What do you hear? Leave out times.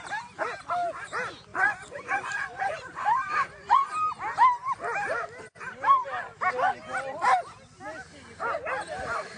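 A team of harnessed Alaskan husky sled dogs barking and yelping together, many short rising-and-falling calls overlapping without pause: the excited clamour of dogs eager to run at a race start.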